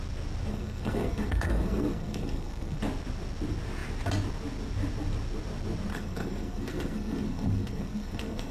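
Scattered metal clicks and knocks from a valve spring compressor being worked on an engine cylinder head to take off the valve springs, with one loud knock about one and a half seconds in.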